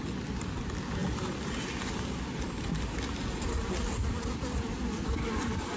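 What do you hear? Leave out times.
Honeybees buzzing as they fly around an opened hive, a faint steady hum. Irregular low buffeting from wind on the microphone.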